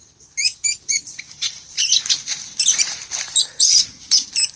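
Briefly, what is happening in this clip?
Least weasels squealing and chirping at each other in rapid trains of short, high-pitched squeaks while fighting.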